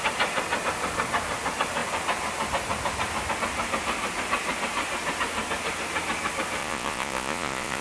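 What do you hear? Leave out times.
Steam locomotive 34072 '257 Squadron', a three-cylinder Bulleid Battle of Britain class light Pacific, heard working under steam in the distance.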